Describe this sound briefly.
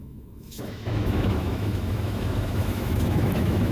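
Automatic car wash heard from inside the car's cabin.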